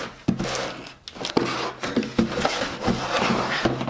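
A knife slitting the packing tape on a cardboard box, then the cardboard flaps being pulled open: scraping and rustling with several sharp knocks.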